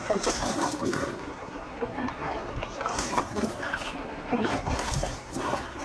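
Sea water splashing and lapping around a sit-on-top kayak's plastic hull in choppy water, in irregular splashes over a steady wash.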